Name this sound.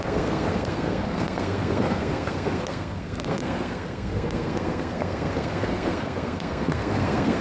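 ocean waves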